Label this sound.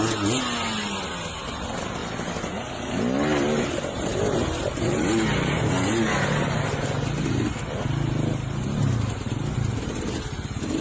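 dirt bike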